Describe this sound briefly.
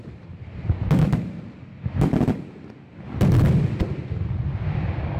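Aerial firework shells bursting one after another.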